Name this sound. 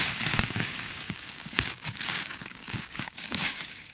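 dry leaves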